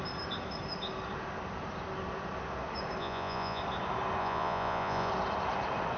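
A CFL Class 2000 electric multiple unit approaching, its running noise and a steady electric hum growing louder over the second half. Small birds chirp twice, in short trills.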